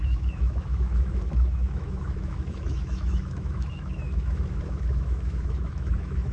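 Steady low rumble and water noise of a kayak under way on a lake, with three faint short high chirps scattered through it.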